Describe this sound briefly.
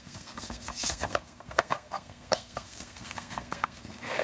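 Plastic surge protector and its cord being handled and pushed into a padded nylon camera backpack: scattered rustling, scraping and light clicks.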